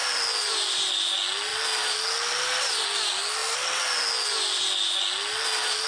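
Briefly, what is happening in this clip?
Electric angle grinder fitted with a hoof-trimming disc, cutting a cow's hoof horn. The motor's whine sags in pitch each time the disc bites and recovers as it comes off.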